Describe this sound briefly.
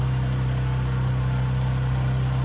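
Arctic Cat's engine running steadily as the machine drives along, a constant low drone heard from the driver's seat.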